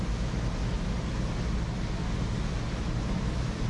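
Steady wind rush on the microphone over a low, even rumble, on the open deck of a ferry underway, with boat engines and wake water in the mix.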